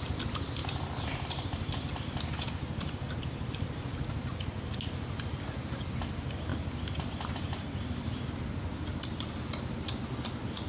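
People eating roasted chicken legs by hand: chewing and tearing meat off the bone, heard as irregular sharp clicks and smacks over a low steady background. The clicks come thicker near the end.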